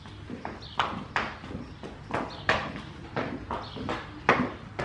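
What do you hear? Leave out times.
A Thoroughbred horse's hooves clip-clopping on a concrete barn aisle as it is led at a walk.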